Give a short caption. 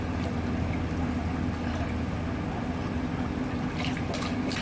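Swimming pool water lapping and lightly splashing over a steady low hum.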